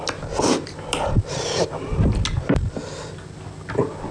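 Close-miked eating sounds of fried chicken being eaten by hand: chewing with sharp mouth clicks and smacks, and short rustling bursts.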